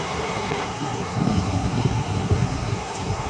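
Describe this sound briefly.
Small 12 V DC cooling fans of a homemade Peltier-module air cooler running with a steady hum.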